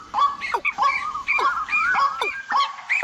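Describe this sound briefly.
Recorded bird calls played as a trapping lure.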